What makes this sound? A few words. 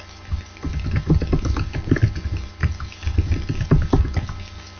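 handling noise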